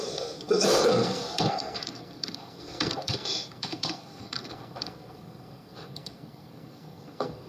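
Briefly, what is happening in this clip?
Scattered computer keyboard and mouse clicks.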